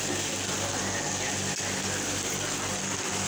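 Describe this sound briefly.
Fish and vegetables frying in a non-stick wok with a steady sizzle, stirred with a slotted spoon that clicks against the pan a few times.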